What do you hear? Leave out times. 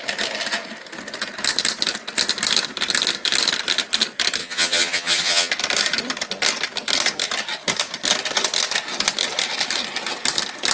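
Steel marbles clicking and clattering continuously through a laser-cut red plastic marble run as its lift is turned by hand, a dense stream of rapid sharp ticks and rattles.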